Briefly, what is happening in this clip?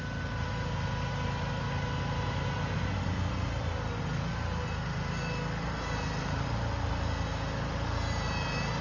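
Ride-on slope mower's engine running steadily while cutting dry, long grass on a hillside, growing gradually louder as the machine comes nearer.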